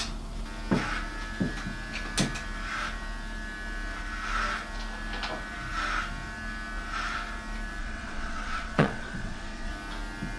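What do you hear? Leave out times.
Electric hair clippers buzzing while cutting hair.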